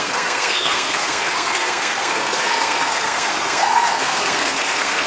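A large crowd clapping steadily, with a few voices calling out over the applause.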